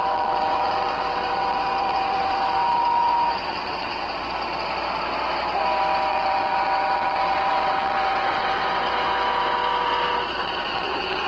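Sound decoder in an HO scale Rapido ALCO FA-2 model locomotive playing a multi-chime diesel air horn through its small speaker. A long blast ends about three seconds in and another runs from about five to ten seconds in, then two short blasts follow near the end, over steady running noise.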